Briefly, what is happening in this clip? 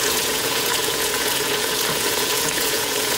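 Risotto rice simmering in hot chicken broth in a stainless steel pot: a steady sizzling, bubbling hiss while it is stirred with a wooden spoon.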